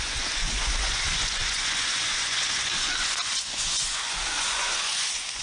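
Steaks searing in a cast-iron skillet over a campfire: a steady sizzle with a few sharp pops.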